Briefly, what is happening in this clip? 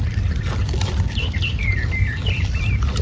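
Many short animal chirps overlapping, each rising and falling in pitch, over a steady low rumble, with a few sharp clicks.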